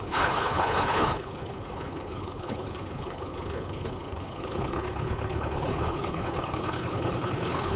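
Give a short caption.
Belarus tractor's diesel engine running under load as it drags a leveller through a flooded, muddy field, with its rear tyres churning through water and mud.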